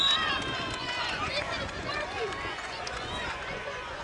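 Players and spectators at a youth flag football game shouting and calling out, many voices overlapping, some held as long cries. A brief high steady tone sounds right at the start.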